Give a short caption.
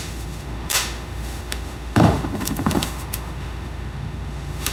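Blue painter's tape being torn and pulled from the roll and pressed down.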